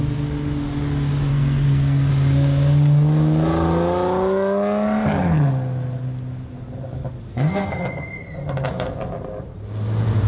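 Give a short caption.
Sports car engines accelerating and revving.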